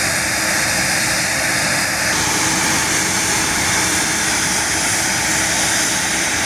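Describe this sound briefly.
Jet aircraft engines running: a steady rushing noise with a constant whine.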